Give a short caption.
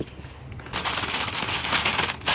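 Clear plastic packaging and bubble wrap crinkling and tearing as small items are unwrapped by hand.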